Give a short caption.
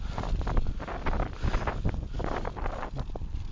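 Wind buffeting the microphone of a bicycle-mounted camera, with road rumble from riding along a main road.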